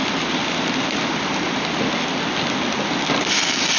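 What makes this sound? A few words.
sizzling food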